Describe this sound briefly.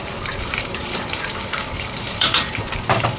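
A metal spoon clinking against a steel wok.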